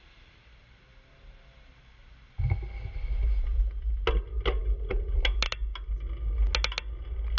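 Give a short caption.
Wind and road noise on a handlebar-mounted action camera as the bicycle moves off and rides at speed.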